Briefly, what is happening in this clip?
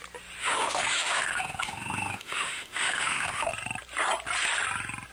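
A big cat gives a run of faint roars and grunts.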